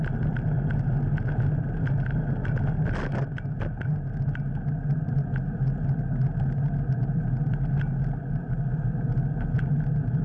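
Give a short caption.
Steady rumble and rattle of a bicycle riding over a paved sidewalk, picked up by a camera mounted on the handlebars, with a few sharper knocks from bumps in the paving.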